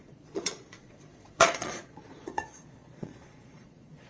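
Deep frying pans being handled and turned over: a couple of light clinks, then a louder knock of cookware with a short ring about one and a half seconds in, and a few softer taps near the end.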